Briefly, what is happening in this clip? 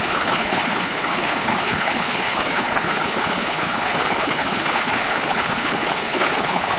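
Small forest stream running over rocks in shallow rapids: a steady rush of water.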